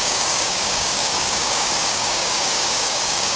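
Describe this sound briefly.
Heavy rain falling steadily.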